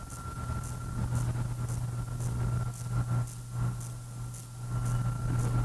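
Room tone: a steady low hum with a thin, faint high tone above it and faint ticks about twice a second.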